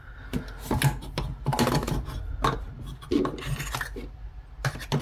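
Silver-tone metal link bracelet being handled: its disc links and toggle clasp click and rattle against each other and the tabletop in a string of irregular, sharp clinks.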